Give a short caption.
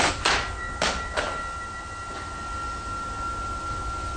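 A few sharp knocks.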